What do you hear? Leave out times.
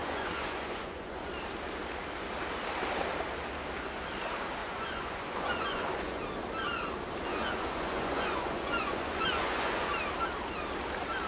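Wind-driven surf breaking and washing against the shore under strong tropical-storm wind.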